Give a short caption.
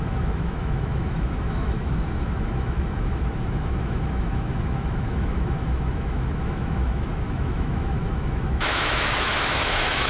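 Steady noise on a Boeing 787 flight deck as the airliner rolls out and taxis after landing.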